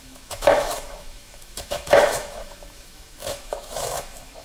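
Chef's knife slicing through green cabbage onto a plastic cutting board. Two loud strikes about a second and a half apart, then several lighter cuts near the end.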